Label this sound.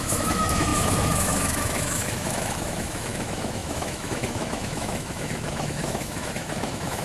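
passing train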